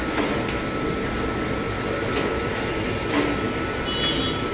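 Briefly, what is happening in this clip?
Bakery dough machines running (spiral mixer, chain-driven dough divider and dough sheeter): a steady mechanical rumble with a faint steady whine and scattered clicks and knocks.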